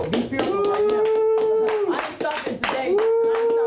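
A group of people clapping hard while a voice holds a long, level-pitched shout or chant twice, each note lasting a second or two.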